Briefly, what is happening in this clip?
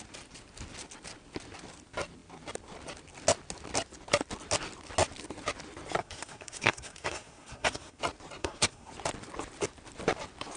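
Masking tape and plastic-bag overspray masks being handled on a model rocket: a dense run of faint clicks, crackles and tearing.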